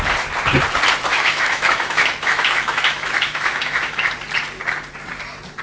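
Audience applauding at the end of a talk, many hands clapping, gradually dying away toward the end.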